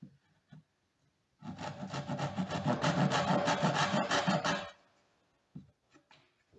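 Backsaw cutting down into the end grain of a wooden board for a hand-cut joint: a quick run of short rasping strokes starting about one and a half seconds in and lasting about three seconds. A few faint taps before and after.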